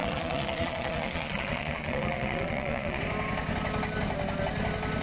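Single-cylinder horizontal diesel engine running steadily with a rapid, even chugging beat, driving a generator. A tune of held notes that step up and down in pitch plays over it.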